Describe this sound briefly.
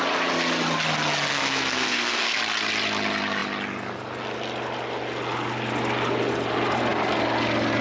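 Propeller warbirds flying past. A P-51 Mustang's Merlin V12 makes a low pass.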